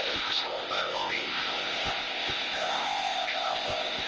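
People talking in a room, over a steady background hiss.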